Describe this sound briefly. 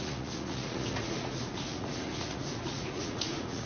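Hands rubbing and kneading an oiled lower leg in a massage: faint, steady rubbing of palms on skin, with a few soft knocks.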